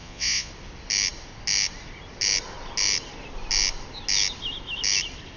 Soundscapes > Nature
corncrake and other night birds recorded with Zoom H1n